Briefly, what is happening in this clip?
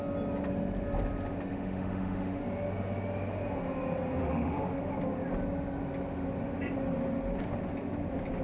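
Caterpillar 385C excavator's diesel engine and hydraulics running under load, heard from inside the cab, a steady drone with a whine as the loaded bucket swings.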